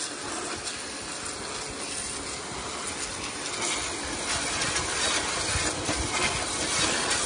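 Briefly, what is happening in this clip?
Pressure washer jet spraying water onto a tractor's mud-caked engine and sheet metal.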